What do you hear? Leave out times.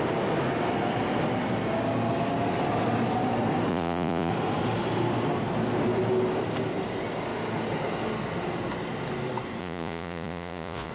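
Mixed 211 series and 313 series electric multiple unit train pulling away: rumble of the cars rolling past with a whine that rises in pitch as it gathers speed.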